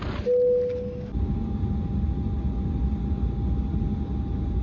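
A two-tone cabin chime, high then lower, each note dying away, then a steady low rumble with a thin steady whine of Embraer E195 cabin noise during pushback and engine start.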